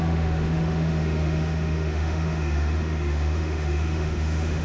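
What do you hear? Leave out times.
Four-wheel-drive vehicle's engine running at a steady, even note while it crawls along a rough dirt track, heard close up from the bonnet.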